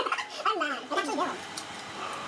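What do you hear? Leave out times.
A few people's voices in light laughter and indistinct chatter.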